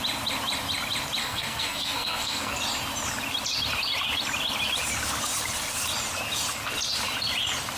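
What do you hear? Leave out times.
Songbirds chirping outdoors.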